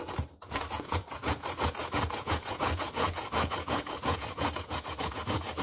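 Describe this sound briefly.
Raw carrot being grated on a stainless steel box grater: fast, continuous rasping strokes.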